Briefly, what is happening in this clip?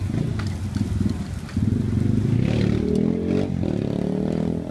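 Steady low rumble of street traffic.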